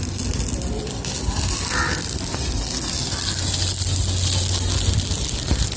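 Pieces of fish shallow-frying in a little groundnut oil on a black iron griddle over a wood fire: a steady sizzle full of fine crackles.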